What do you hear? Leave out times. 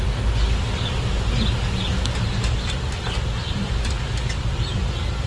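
Small birds chirping in short, scattered notes over a steady low outdoor rumble.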